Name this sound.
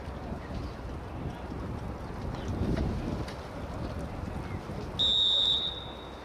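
whistle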